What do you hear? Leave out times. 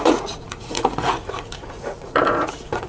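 Irrigation controller's plastic case and circuit boards handled during disassembly: scattered small clicks, taps and rattles, with a few louder knocks.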